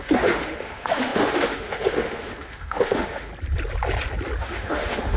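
Legs wading through shallow water over a muddy bottom, with a swish and splash at each stride. Low wind rumble on the microphone grows in the second half.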